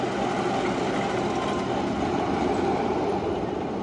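A steel hyper coaster train (Nitro) rolling along its track: a steady roar that swells to a peak about three seconds in and then eases off.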